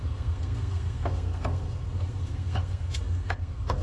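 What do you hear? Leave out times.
Meat cleaver chopping roast duck on a thick round wooden chopping block: irregular sharp knocks, some in quick runs, over a steady loud low hum.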